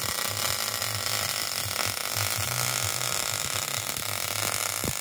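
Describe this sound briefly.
MIG welding arc crackling and sizzling steadily, with many sharp pops, from an Eastwood MP250 welder laying weld on steel brackets.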